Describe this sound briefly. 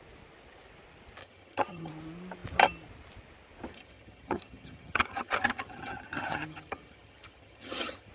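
A metal spoon tapping and scraping against a clear food container while eating.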